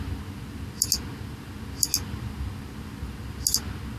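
Three computer mouse clicks, each a quick press-and-release double tick, coming about one and then one and a half seconds apart, with faint room hiss between. Each click stamps a tree brush shape onto the picture.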